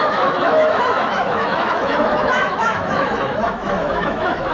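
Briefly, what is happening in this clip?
Sitcom laugh track: a crowd laughing steadily and densely after a punchline.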